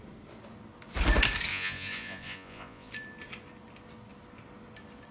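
A thump, then bright metallic jingling and clinking as a parrot climbs onto a hanging rope perch, followed by two shorter jingles about two and four seconds later.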